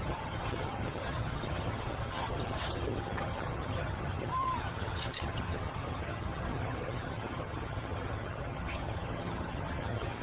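Steady outdoor insect chorus with faint, evenly repeating chirps. A few faint clicks and one brief high chirp come in the middle.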